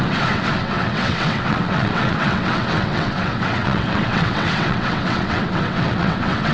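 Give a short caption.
Southern Pacific AC-11 cab-forward steam locomotive 4274, a 4-8-8-2 articulated, working hard upgrade close by: a fast, steady run of exhaust chuffs over heavy running-gear and rail noise.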